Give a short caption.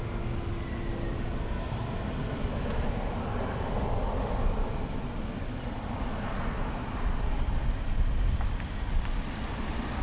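Boeing 767-300 airliner's twin jet engines rumbling and rushing during the landing roll after touchdown.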